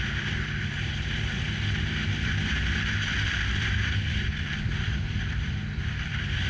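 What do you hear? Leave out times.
Cruiser-style motorcycle engine running steadily while riding, under heavy wind rush on the camera microphone.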